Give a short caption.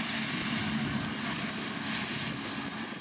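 Massey Ferguson tractor running under load with a front-mounted Fella disc mower spinning as it mows grass: a steady engine drone under a loud rushing hiss.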